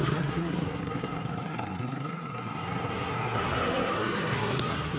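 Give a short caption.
Honda 125 Alpha motorcycle's single-cylinder four-stroke engine running steadily while riding along a highway, heard from the rider's seat along with road noise.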